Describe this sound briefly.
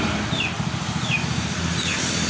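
Small motorcycle engine running as the bike pulls away.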